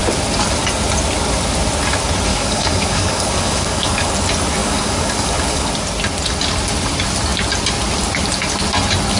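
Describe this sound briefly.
Shrimp balls deep-frying in hot oil: a steady sizzle with scattered small pops and crackles.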